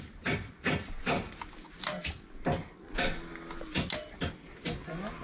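A run of sharp knocks and clicks, about two a second and unevenly spaced, from hand tools working sheet-metal flashing during roof leak-proofing.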